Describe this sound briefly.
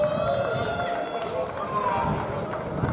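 Referee's whistle on a football pitch: a short blast.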